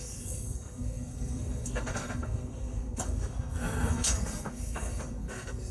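Bus engine running at low speed, heard from inside the passenger cabin, with scattered clicks and rattles from the bus interior. The sharpest knock comes a little over four seconds in.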